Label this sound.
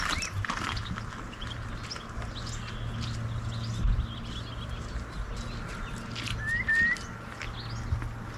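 footsteps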